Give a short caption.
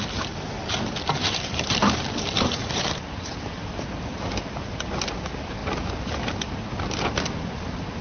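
Plastic packaging crinkling and rustling as skewers are pulled out of their bag.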